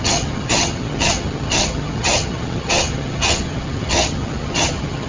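Rust-Oleum camouflage aerosol spray paint can hissing in nine short bursts, about two a second, as paint is dabbed on through a leaf stencil.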